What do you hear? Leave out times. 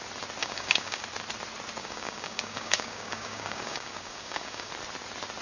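Steady rain on a tent's fabric roof.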